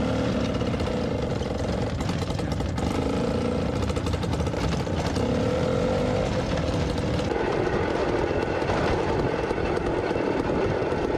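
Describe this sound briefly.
Small engine of a homemade motorized rail car (a Pionerka) running loudly.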